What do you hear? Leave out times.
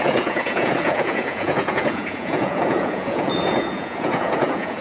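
Passenger train coaches rolling past close by, wheels clattering rhythmically over the rails.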